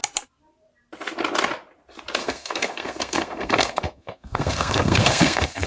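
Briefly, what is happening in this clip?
Rustling and crinkling of a shopping bag and plastic-wrapped stationery as items are pulled out and set down on a desk. It comes in irregular bursts with short pauses and a few sharp taps.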